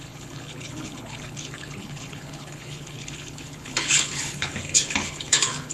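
Metal ladle stirring chicken curry in a stainless steel pot: a steady low hiss at first, then from about four seconds in a run of scrapes and clinks of the ladle against the pot.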